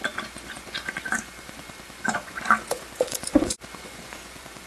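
Water poured from a plastic bottle into a clear plastic cup, trickling and splashing in small uneven spurts with light plastic clicks. A louder thud comes about three and a half seconds in, and the sound cuts off suddenly right after.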